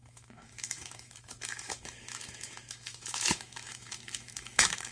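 Foil wrapper of a 2019 Leaf Draft football card pack crinkling and crackling as it is handled and torn open, starting about a second in, with the sharpest rip near the end.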